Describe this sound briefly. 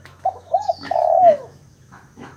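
Swamphens calling.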